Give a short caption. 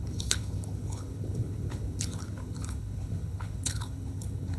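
Close-miked chewing of a mouthful of fried eel and rice, broken by a few sharp, crisp crunches and clicks.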